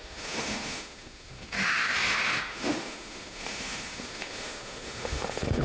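Rustling and rubbing noise on the phone's microphone as it is moved and lowered toward the floor, with a loud burst of hiss about two seconds in and a few soft knocks near the end.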